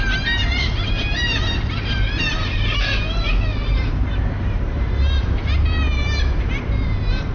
St Nicholas Cliff, Scarborough, UK - kittiwakes at the grand hotel ...
kittiwakes at the grand hotel ... kittiwake colony on the ledges and window sills at the back of the hotel ... SASS to Zoom H5 ... bird calls from herring gull ... jackdaw ... blue tit ... goldfinch ... background noise ... air conditioning ... traffic ... the scarborough cliff tramway ... voices ... a dog arrived at one point ... 20:12 two birds continue their squabble from a ledge and spiral down through the air ...
Yorkshire and the Humber, England, UK